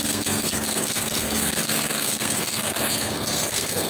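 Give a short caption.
Pressure washer spraying water, a steady hiss.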